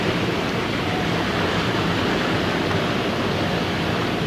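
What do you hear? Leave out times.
Steady wind and sea noise: wind rushing on the microphone over the wash of small waves, with no distinct events.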